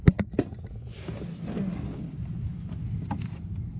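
Three sharp clicks in quick succession in the first second, then rustling handling noise and one more click near the end: the wire leads with copper ring terminals being handled as they are connected to the spa heater's terminals.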